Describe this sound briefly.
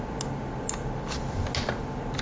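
Computer keyboard keys clacking as a word is typed, in short irregular runs of keystrokes with pauses between them, over a faint steady low hum.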